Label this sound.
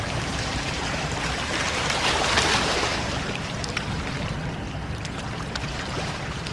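river waves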